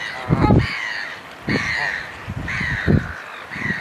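A bird calling over and over: about five short, harsh calls roughly a second apart, with low thumps in between.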